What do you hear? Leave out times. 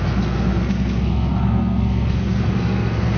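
Tractor diesel engine and forage harvester running steadily together while chopping corn: a constant low engine drone over an even rushing noise.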